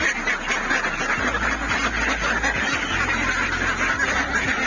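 A large flock of domestic ducks quacking all at once, many overlapping calls with no break.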